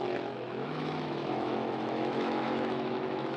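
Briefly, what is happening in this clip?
High-horsepower mud race truck engine running hard at full throttle, its pitch rising and falling as the driver gets on and off the gas.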